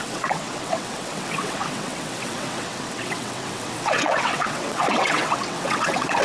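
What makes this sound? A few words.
water splashing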